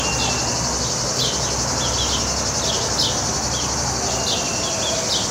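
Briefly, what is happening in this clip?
Insects chirring steadily and high, with short high chirps repeating many times over the chirring.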